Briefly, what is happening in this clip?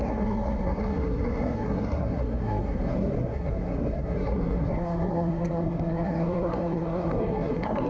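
Four-cylinder race car engine heard from inside the cockpit at racing speed.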